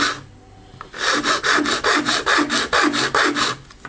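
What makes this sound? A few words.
file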